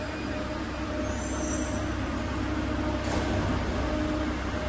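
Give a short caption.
Steady low rumble and hiss of a metro station platform, with a faint hum that comes and goes.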